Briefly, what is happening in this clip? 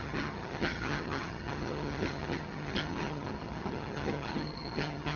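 Goods train of high-sided open wagons rolling past at close range. Its wheels clatter over the rail joints in a steady, continuous run of clicks and knocks over a rumbling roar.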